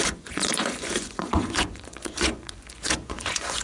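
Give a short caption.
Hands squeezing, kneading and pressing a lump of glossy slime, giving irregular sticky pops and crackles.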